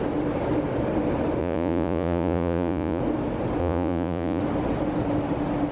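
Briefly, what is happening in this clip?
MTR Tuen Ma Line train running through the station without stopping, a steady loud rush of wheels on rail with a constant hum.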